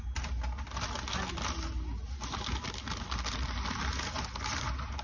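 A sharp tap right at the start, then the crinkling and rustling of a McDonald's paper takeout bag as a hand rummages inside it, with many small crackles.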